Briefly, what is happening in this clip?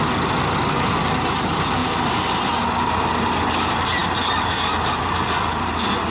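Diesel engines of a front-loader tractor and a truck-mounted hydraulic hay baling press running steadily.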